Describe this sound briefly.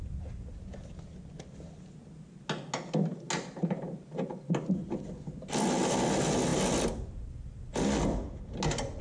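Air tool running in three short bursts as the coilover mounting bolts are run in, with metal clicks and clanks of tools and parts in between.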